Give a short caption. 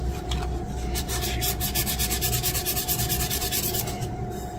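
Sandpaper rubbed by hand in light strokes over the cured epoxy coat on a tumbler's rim, a faint scratchy hiss that stops for a moment several times. This is light sanding between epoxy coats. A faint steady hum runs underneath.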